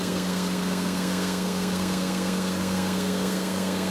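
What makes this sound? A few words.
engine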